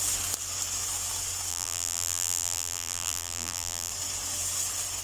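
Chicken pieces sizzling in hot oil in a non-stick kadai as they are stirred with a silicone spatula, a steady high hiss. A light click sounds about half a second in.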